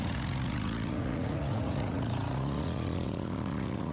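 A vehicle's engine and exhaust, loud, accelerating away as it leaves, its pitch climbing steadily through the second half.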